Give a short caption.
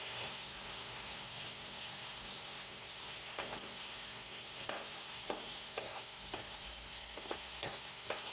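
Pork pieces with onion and garlic sizzling in hot oil in a nonstick wok, with a steady hiss and a spatula scraping and clacking against the pan now and then as it is stirred.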